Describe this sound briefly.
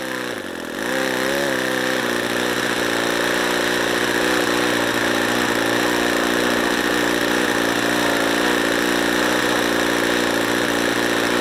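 Saito FA-90TS twin-cylinder four-stroke glow engine turning a 14x6 wooden prop, throttled down from high speed to a low, steady idle that wavers briefly as it settles.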